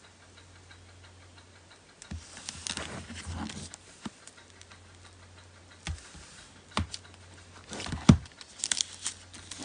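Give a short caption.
Scattered clicks, taps and knocks of a boxed 4K Blu-ray collection and its packaging being handled.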